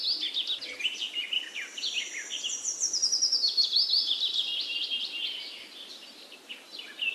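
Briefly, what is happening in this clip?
Several songbirds singing, with quick chirps and trills overlapping in a busy, high-pitched chorus that thins out briefly now and then.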